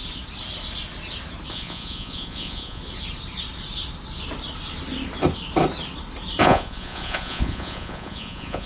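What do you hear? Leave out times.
Metal parts of a small Briggs & Stratton engine clinking and knocking as it is taken apart by hand.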